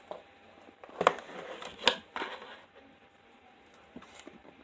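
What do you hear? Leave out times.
Packaging being handled: a plastic mailer bag and cardboard crinkling and rustling in irregular bursts.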